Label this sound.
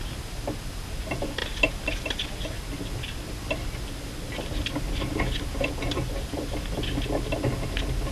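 clicks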